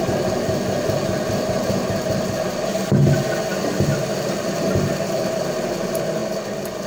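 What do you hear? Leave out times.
Washing-machine universal motor running on a DC supply, a steady mechanical hum.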